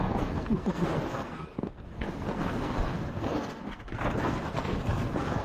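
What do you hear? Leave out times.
Skis scraping and hissing over firm, wind-packed snow through a run of turns, rising and falling in swells, with wind buffeting the microphone.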